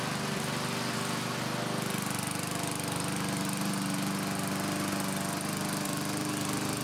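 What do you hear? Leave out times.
Walk-behind gas rotary lawn mower's small single-cylinder engine running steadily while mowing dry, sparse grass and dirt.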